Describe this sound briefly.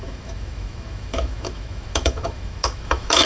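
Scattered small metallic clicks of circlip pliers spreading a large circlip and working it onto a motorcycle's rear sprocket carrier hub.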